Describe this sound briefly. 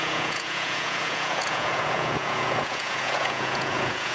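Motorcycle engine running at riding speed under a steady rush of wind and road noise on the microphone.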